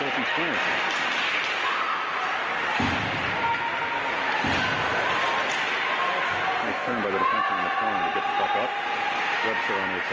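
Ice hockey rink during play: voices calling out over steady arena noise, with two low thuds about three and four and a half seconds in.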